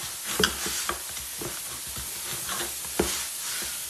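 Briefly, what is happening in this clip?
A hand mixing and squeezing soft flour-and-semolina dough in a wooden bowl.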